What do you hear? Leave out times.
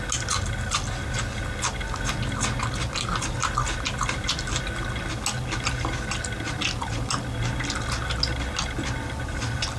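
Close-miked chewing of soft, saucy chicken qorma.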